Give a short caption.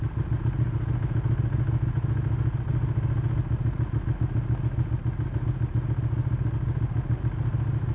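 Ducati sport bike's engine idling steadily: a low rumble with a fast flutter.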